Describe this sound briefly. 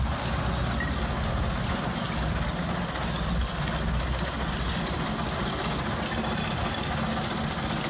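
Heavy diesel machinery running steadily: a wheel loader working beside a Powerscreen Warrior mobile rubble screener.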